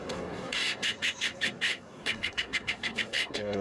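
Rapid, evenly spaced rasping strokes, about five or six a second, in two runs with a short break near the middle, like a file or sanding being worked back and forth.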